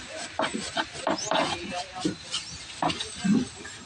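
A paintbrush working over the boards inside a wooden box: bristles rubbing on the wood, with several sharp wooden knocks, four of them in the first three seconds.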